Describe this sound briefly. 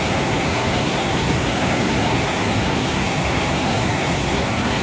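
Steady, even rush of a waterfall and its stream pouring down over sloping rock slabs.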